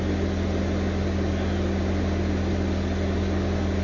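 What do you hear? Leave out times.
Bobcat skid-steer loader's diesel engine running steadily, with no change in engine speed.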